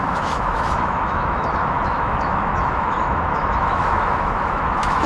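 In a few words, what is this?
fishing pole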